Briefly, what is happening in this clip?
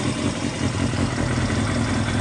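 Kawasaki 250 cc four-cylinder sportbike engine, breathing through an aftermarket Shimura slip-on exhaust, idling steadily.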